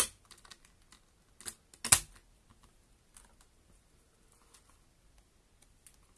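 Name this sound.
disc case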